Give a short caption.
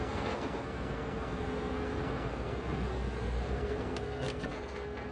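Diesel crawler excavator running under load, with a steady hydraulic whine that drifts slightly in pitch as the boom and bucket move. A few brief knocks of the bucket against the dirt.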